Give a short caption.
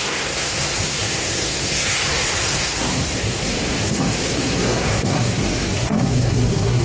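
A steady hissing noise with a few faint clicks and taps; no cat calls are heard.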